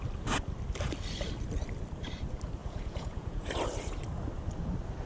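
Wind buffeting the microphone over open water, a steady low rumble with light water sounds, broken by a few short clicks and knocks, the sharpest about half a second in.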